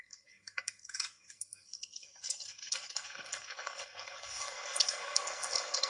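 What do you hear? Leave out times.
Oat-flour-and-milk mixture poured into a frying pan of hot olive oil, sizzling and crackling.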